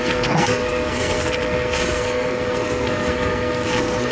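Soft rustling of a dog's fur and harness brushing close against a phone's microphone, over a steady electrical hum, with one brief short sound about half a second in.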